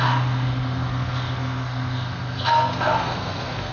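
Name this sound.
dog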